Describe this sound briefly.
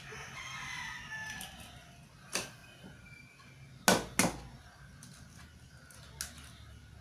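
Eggs being cracked against the rim of a glass mixing bowl.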